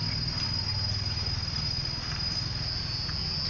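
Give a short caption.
Steady, high-pitched drone of insects calling outdoors, with a few scattered faint clicks and taps.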